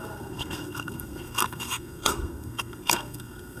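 Hands handling a cardboard game spinner card with a plastic arrow, making a few sharp clicks and taps. The two loudest clicks come past the middle, less than a second apart.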